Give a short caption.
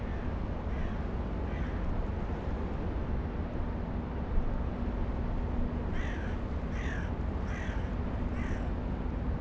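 Steady low rumble of a large container ship passing close by, with wind and water and a faint steady hum.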